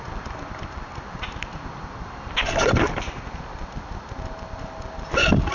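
Common grackles moving at a tube bird feeder right beside the microphone: two brief knocks and flutters, about two and a half and five and a half seconds in, the second the louder.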